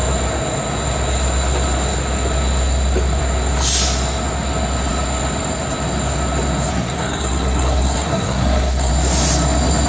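Norfolk Southern diesel-electric locomotives in a four-unit lashup passing close by, with deep, steady engine rumble and a thin high whine over it. Two short hisses cut through, about four seconds in and again near the end.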